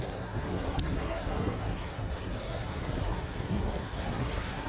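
Wind buffeting the microphone over waves washing against rocks, a steady rushing noise.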